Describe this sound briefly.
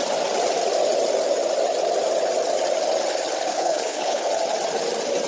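Water pouring steadily from the overhead spouts of a pool's waterfall feature and splashing down right in front of the microphone, an even rushing noise.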